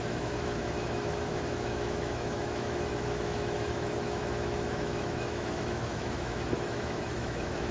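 Steady mechanical hum with faint steady tones and a constant hiss; a single faint click about seven seconds in.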